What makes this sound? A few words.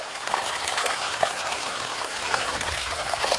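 water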